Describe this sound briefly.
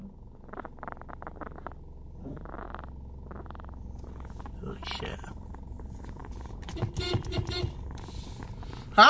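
Low, steady rumble inside a car cabin, engine and road noise.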